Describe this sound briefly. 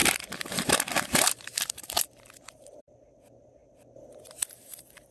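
Glossy slime being stretched and squeezed by hand, giving a run of sharp little clicks and pops.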